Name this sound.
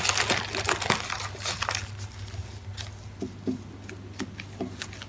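tobacco pouch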